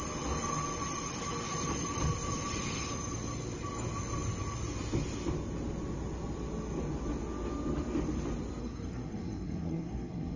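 Running noise heard from inside a Nagano Electric Railway 8500 series (ex-Tokyu) electric train: a steady rumble of wheels on rail with a thin high whine over it, the highest part of the whine cutting off about five seconds in.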